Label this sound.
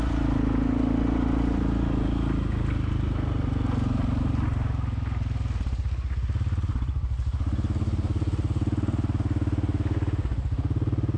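vehicle engine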